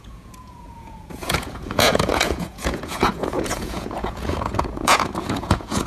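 Cardboard door of a chocolate advent calendar being torn open and its thin plastic chocolate tray pulled out. It makes an irregular run of tearing and crinkling crackles that starts about one and a half seconds in.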